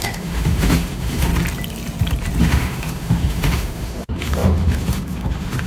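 A gloved hand mixing and squeezing oil-coated chopped chicken, red onion and spices in a bowl: irregular wet squishing and rustling, broken off for an instant about four seconds in.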